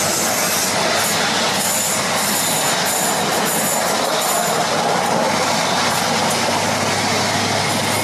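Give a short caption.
InterCity 125 HST passing at speed: the diesel engine of the leading Class 43 power car hums louder as it approaches.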